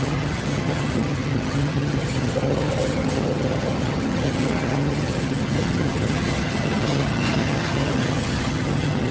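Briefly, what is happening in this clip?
Norfolk Southern intermodal freight train rolling past: the steel wheels of the stack cars and trailer flatcars rumble loudly and steadily and clack over the rail joints, with faint high wheel squeals now and then.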